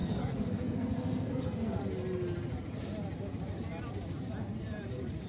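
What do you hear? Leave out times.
Outdoor background din: a steady low, engine-like rumble under indistinct background voices, with a few sharp clicks scattered through it.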